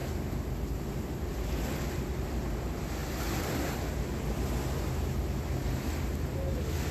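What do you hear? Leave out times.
Wind buffeting the microphone with a steady low rumble, over sea water washing.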